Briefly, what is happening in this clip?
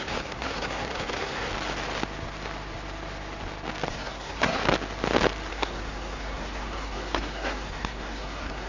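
Steady hiss with irregular crackling, a few louder clicks and a faint low hum: the background noise on the soundtrack of a silent old home-movie film transfer.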